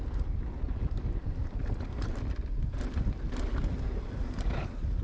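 Wind buffeting the microphone and mountain bike tyres rolling fast over a dirt trail, with frequent sharp rattles and knocks from the bike over bumps.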